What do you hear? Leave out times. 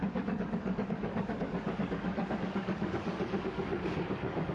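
A steam locomotive works hard past at speed with rapid, even exhaust beats.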